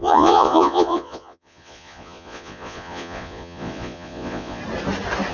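A person laughing for about two seconds, then a faint steady hiss.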